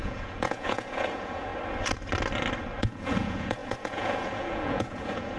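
Fireworks display: aerial shells bursting overhead in a string of sharp bangs at irregular intervals, about a dozen in seven seconds.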